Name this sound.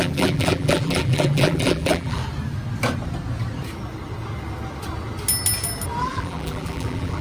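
ladle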